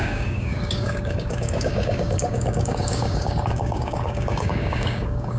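Canned Schöfferhofer Grapefruit hefeweizen poured into a glass: faint liquid pouring with a run of short glugs in the middle as the foam head builds.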